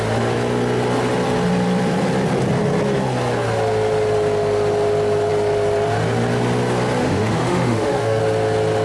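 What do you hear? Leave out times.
Mercury 8 hp outboard motor running under way, pushing a small boat across open water. Its engine speed dips sharply and picks up again several times, and it settles at a slightly different pitch now and then.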